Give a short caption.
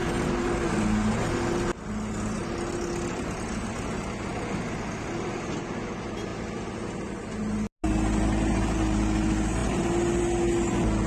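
JCB 3DX backhoe loader's diesel engine running steadily, heard from the cab.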